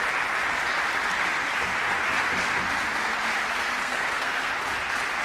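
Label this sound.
applause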